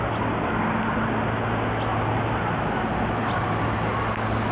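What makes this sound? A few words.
wind in trees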